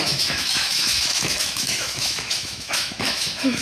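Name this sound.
dog claws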